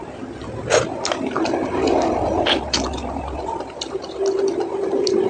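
Close-up eating sounds of spicy golden apple snails: wet mouth noises as the meat is picked out and chewed, with a scatter of sharp clicks from the shells, the two loudest about a half and two and a half seconds in.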